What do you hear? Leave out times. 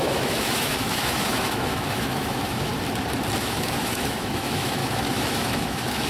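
Heavy, wind-driven rain hitting a car's windshield and body, heard from inside the car as a loud, steady rush.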